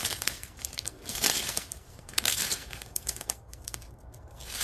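Small clear plastic bags of diamond-painting drills crinkling as they are handled and swapped between the hands, in short irregular rustles.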